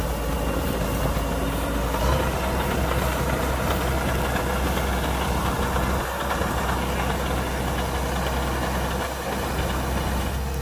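Kubota combine harvester running steadily: a constant low diesel engine drone under a broad mechanical rush. The higher rush drops away near the end.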